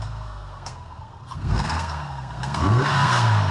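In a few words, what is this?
car engine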